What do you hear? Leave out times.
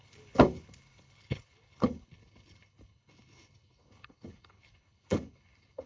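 Cut firewood logs knocking into a wheelbarrow as they are loaded one at a time: about seven thuds at uneven intervals.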